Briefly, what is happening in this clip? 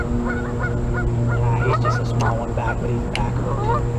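Many short birdlike calls, each rising and falling in pitch, repeating through the whole stretch over a steady low hum.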